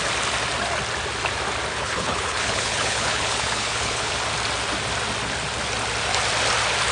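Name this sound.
water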